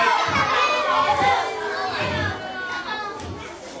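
A tent audience of children chattering and calling out all at once, with several dull low thumps among the voices.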